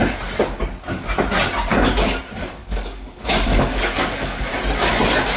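Hands rummaging in a cardboard box: scraping cardboard and rustling packaging with scattered knocks, turning into a denser, steadier rustle about three seconds in.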